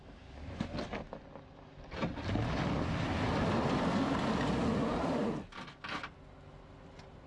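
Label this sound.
off-road vehicle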